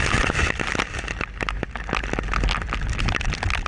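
Heavy rain striking close to the microphone: an irregular patter of sharp taps and crackles.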